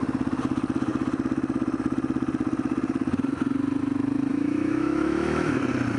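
Yamaha XT225's single-cylinder four-stroke engine running under way. Its pitch climbs from about three and a half seconds in, then drops back just after six.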